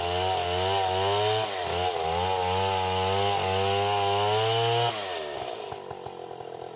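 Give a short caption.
Chainsaw cutting into the trunk of a large tree: the engine revs high under load in three long bursts, dropping back to a low idle between them.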